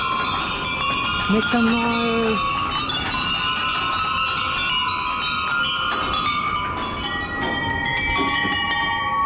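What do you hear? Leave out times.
Many hanging temple bells rung by hand one after another, their overlapping tones making a continuous ringing.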